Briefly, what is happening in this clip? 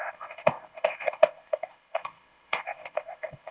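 Stylus tapping on a tablet while handwriting.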